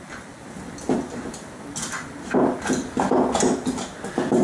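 Light, irregular clicks and taps as a locking nut is threaded by hand onto a headlight projector's threaded boss at the back of the headlight housing. There is a single click about a second in, then a quick cluster of them in the second half.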